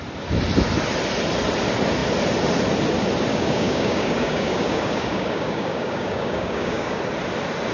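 Surf breaking on a sandy beach in strong wind of about 30 mph, with wind buffeting the microphone. The steady rush swells about half a second in and holds.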